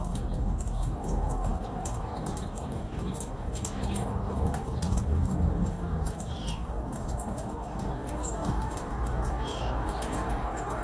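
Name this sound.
bird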